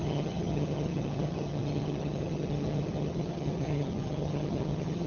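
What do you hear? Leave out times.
Steady rumble of an R142 subway car running along the track, heard from inside the car.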